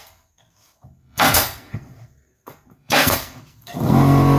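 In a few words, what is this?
nail gun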